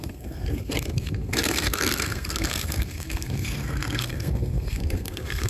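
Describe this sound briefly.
Paper and kindling under a pile of firewood catching alight and crackling, a dense stream of small crackles over a low rumble.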